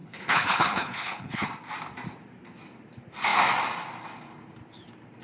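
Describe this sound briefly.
A roofing panel rattling and clattering as it is handled and pushed up onto the corral's roof frame.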